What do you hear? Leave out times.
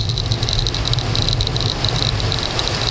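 Wind rushing over a handlebar-mounted SJ1000 action camera and road rumble from a road bicycle descending at speed, with a steady high-pitched shrill running through it.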